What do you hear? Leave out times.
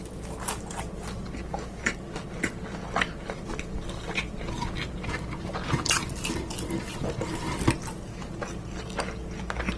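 Close-miked eating of McDonald's chicken nuggets and French fries: many short, crisp crunches of biting and chewing, with a few louder bites.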